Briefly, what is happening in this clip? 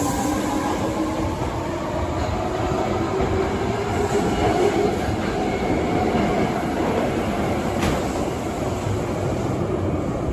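Osaka Metro 22 series subway train pulling out of the station.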